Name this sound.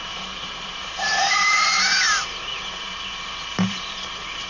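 snake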